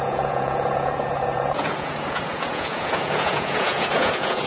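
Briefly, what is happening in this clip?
Diesel engines of a JCB 3DX backhoe loader and a farm tractor running under load in loose soil.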